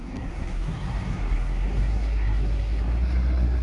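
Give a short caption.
Hino truck's diesel engine running low and steady as the truck rolls slowly over a dirt lot, heard from the cab.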